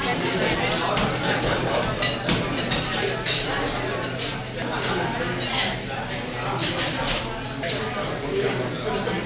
Schwäbisch Gmünd, Deutschland - Mensa
University of Design, Lunch Break in the Mensa